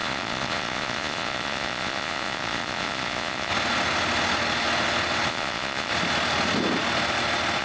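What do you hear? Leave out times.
New Holland TS115A tractor's six-cylinder turbo diesel engine idling steadily.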